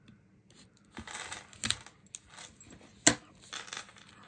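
Scissors cutting into plastic or paper packaging: a few crisp snips and rustles, with one sharp click about three seconds in that is the loudest.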